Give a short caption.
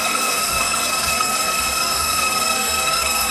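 KitchenAid stand mixer running at high speed, driving its rotating slicer/shredder drum as carrots are shredded: a steady high motor whine over a rushing hiss.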